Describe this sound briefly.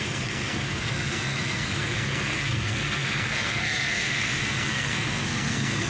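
Steady in-cabin noise of a car driving at speed: a low engine hum under the rush of tyres on the road.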